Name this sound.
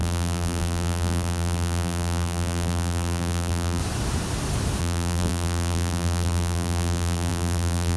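waterfall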